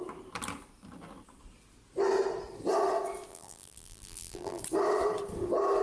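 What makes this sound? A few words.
dog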